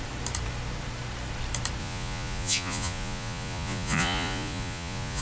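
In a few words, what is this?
computer mouse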